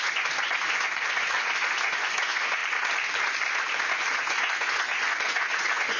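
Audience applauding: many people clapping steadily in a dense, loud patter.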